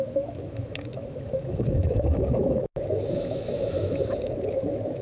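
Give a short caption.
Scuba breathing heard underwater.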